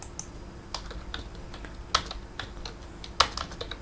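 Typing on a computer keyboard: irregular key clicks, with a few louder keystrokes among them.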